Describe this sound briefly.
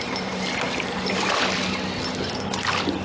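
Small waves lapping against a fishing boat's hull.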